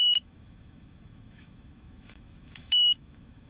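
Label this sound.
scanner beep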